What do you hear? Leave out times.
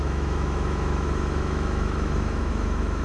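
A vehicle engine running under steady wind rumble on the microphone, its pitch rising and falling with speed.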